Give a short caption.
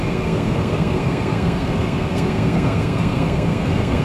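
Steady flight-deck noise of a taxiing Boeing 767-300ER: a low engine hum under a constant airflow hiss.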